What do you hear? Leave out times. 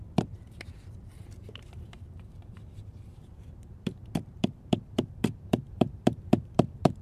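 A hand-held stone knocking against a wooden stick in repeated sharp taps.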